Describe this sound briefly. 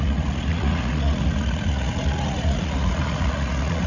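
Engine of a modified off-road pickup running steadily at low revs as the truck crawls along.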